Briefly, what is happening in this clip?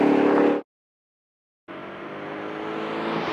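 Ford Mustang 5.0-litre V8 engine and exhaust as the car drives by, swelling as it nears.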